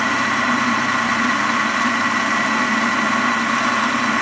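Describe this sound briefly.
Warco metal lathe running at steady speed, a constant machine hum with a thin high whine, while a boring bar takes a light cut under power feed inside an aluminium blank. No change in pitch or level.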